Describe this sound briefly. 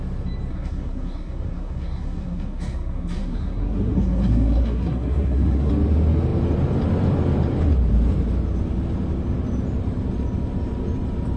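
The Volvo D10A-285 six-cylinder diesel of a Volvo Super Olympian double-decker bus, heard from the upper deck. It runs steadily.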